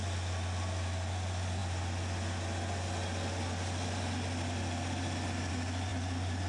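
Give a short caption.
Diesel engine of a loaded Hino 500 three-axle truck working hard up a steep climb, holding a steady low drone at constant revs.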